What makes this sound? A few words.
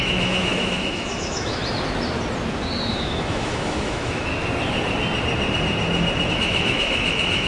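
bird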